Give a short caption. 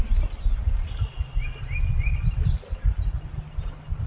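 Wild birds chirping outdoors.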